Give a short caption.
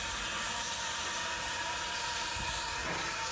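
Small steam locomotive moving off along the track, with steam hissing low at its front and a few short clanks. The sound fades slowly as the engine draws away.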